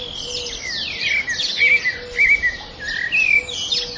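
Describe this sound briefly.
Several small birds chirping and singing at once: a dense chorus of quick, overlapping calls and rapid downward-sweeping notes.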